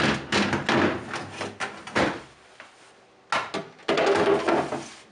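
Plastic freezer drawer being slid into its rails, rattling and knocking. About three and a half seconds in, a second burst of plastic scraping and clatter as the plastic ice cube holder is pushed into place.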